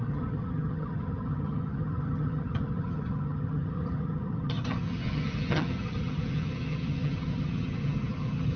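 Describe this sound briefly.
Thick steaks sizzling as they go onto a hot cast iron griddle in a pellet smoker.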